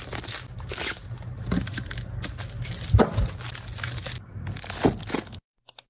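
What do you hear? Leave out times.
Clear plastic manga covers crinkling and rustling as paperback volumes are slid into them and smoothed, with scrapes and many small clicks and knocks from the handling.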